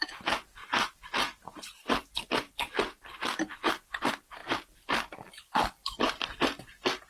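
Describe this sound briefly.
Close-miked crunching of a block of shaved ice coated in passion fruit pulp as it is bitten and chewed.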